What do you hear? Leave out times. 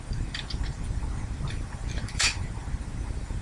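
Plastic clicks and snaps of a Transformers Prime Voyager Class Bulkhead action figure's parts being folded and pegged into place, scattered and irregular.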